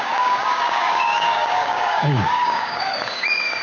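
Studio audience and judges applauding, with voices and a few held tones over the clapping.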